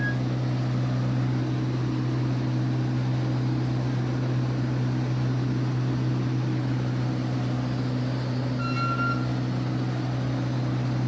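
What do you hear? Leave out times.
A steady low mechanical hum that holds an even pitch throughout.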